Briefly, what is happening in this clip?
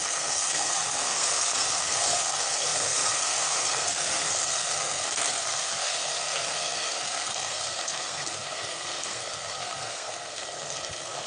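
Green masala paste of ground chillies, coriander and yogurt poured into hot oil and sizzling hard, with a spoon stirring it through the pan.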